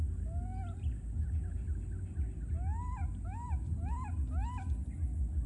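Baby long-tailed macaque giving coo calls: one short rising call near the start, then four arched calls in quick succession that rise and fall in pitch, over a steady low rumble.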